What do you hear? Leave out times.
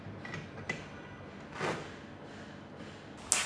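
A metal shear jig being handled on a testing machine's loading platform.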